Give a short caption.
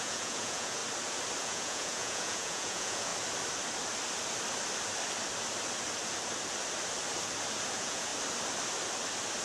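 Water pouring in sheets off an artificial rock waterfall into a swimming pool: a steady, even rush of splashing water with a bright hiss.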